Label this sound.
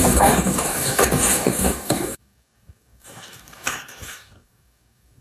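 cardboard box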